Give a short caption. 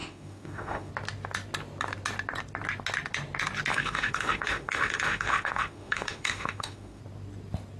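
Metal spoon clinking and scraping against a small glass bowl while stirring baking soda into yogurt.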